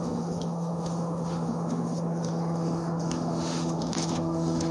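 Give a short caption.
Feral hogs rooting and feeding in dry leaf litter and brush: rustling and crunching.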